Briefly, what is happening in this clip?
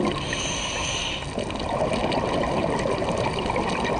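Scuba regulator breathing underwater.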